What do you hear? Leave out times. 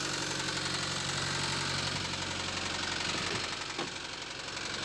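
Land Rover 200Tdi 2.5-litre four-cylinder turbo-diesel engine idling steadily at tick-over. The owner is hunting a knock that he says is definitely engine related but cannot place, and that he says hardly shows at tick-over.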